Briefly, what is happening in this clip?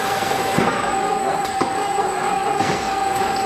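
FM5D multi-width film-wrapping machine and its belt conveyor running steadily.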